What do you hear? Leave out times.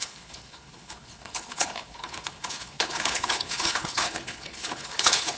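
Irregular clicks, taps and scrapes of plastic and circuit board as wire connectors and a flat ribbon cable are pushed into the sockets of an inkjet printer's main board.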